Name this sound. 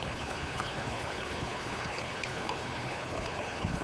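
wind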